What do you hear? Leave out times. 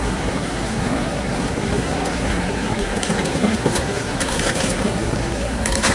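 A hooked trout splashing and thrashing at the water's surface as it is played in on a fly rod and netted, in several short bursts.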